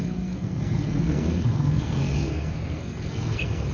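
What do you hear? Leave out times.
Steady rumble of road traffic with passing engines.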